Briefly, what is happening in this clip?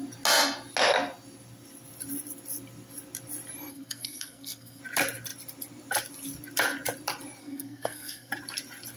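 Hands handling seasoned raw fish on a plate.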